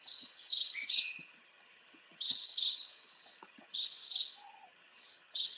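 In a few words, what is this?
birds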